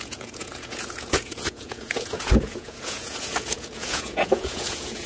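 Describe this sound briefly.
Unboxing handling noise: plastic packaging crinkling and rustling, with scattered sharp clicks and knocks as the box and parts are handled.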